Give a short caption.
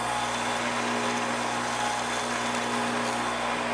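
Scattered sharp metal clicks and knocks as small metal parts are handled.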